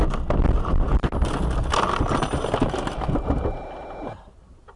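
Loud vehicle noise from a dashcam recording: a heavy low rumble with rapid clattering knocks, dying away about four seconds in.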